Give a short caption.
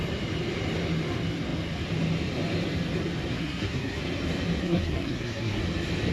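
Grain hopper wagons of a freight train rolling slowly past on the rails: a steady rumble of wheels and running gear.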